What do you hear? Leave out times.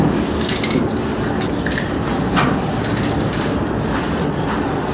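Aerosol spray paint can hissing as paint is sprayed onto a wall, in a run of short and longer bursts with brief breaks between strokes.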